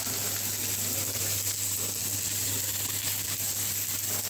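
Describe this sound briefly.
Shredded cabbage and vegetables sizzling on a hot flat-top steel griddle, with light scrapes and taps of a metal spatula.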